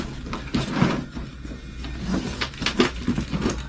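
Hands working at a hard-shell suitcase's zip and shell: a run of short scratchy rasps and clicks.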